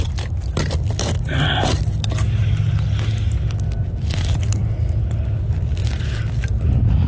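Metal tines of a hand digging claw scraping and raking through packed soil and roots, with irregular crunches and scratches of dirt and small stones, and dirt pulled away by hand.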